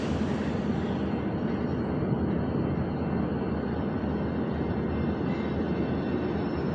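Freight train of tank cars rolling past, a steady noise with no breaks.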